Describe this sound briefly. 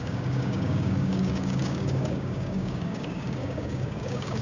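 A flock of Pakistani high-flying (parwazi) pigeons cooing in their loft, low repeated coos rising and falling, with a few sharp clicks among them.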